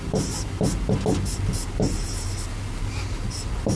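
A stylus writing and drawing on an interactive touchscreen board: a series of short taps as the pen meets the glass, with brief scratchy strokes between them.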